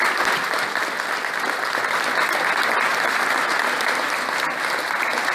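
An audience of schoolchildren applauding steadily: many hands clapping at once.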